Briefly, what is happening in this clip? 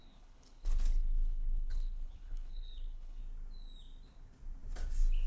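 A bird chirping repeatedly in the background, short high notes that each drop in pitch. Under it runs a low rumble.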